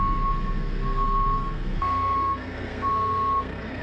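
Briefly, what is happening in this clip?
JCB Super Agri 532-70 telehandler's diesel engine running as the machine moves off.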